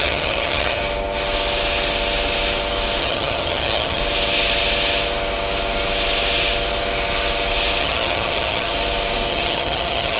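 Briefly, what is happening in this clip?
Hot air rework gun blowing a steady hiss of hot air with a faint steady hum beneath it, while it reflows the solder under a controller chip on a USB flash drive's board.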